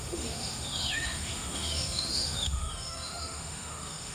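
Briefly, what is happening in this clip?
Several wild birds chirping and calling: a string of short whistled notes, many sliding downward, over steady outdoor background noise with a faint high hiss.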